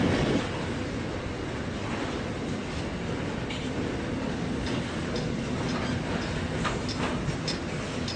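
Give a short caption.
Freight wagons rolling past close by: a steady rumble of wheels with clickety-clack over rail joints.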